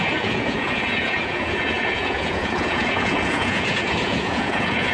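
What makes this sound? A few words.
passenger train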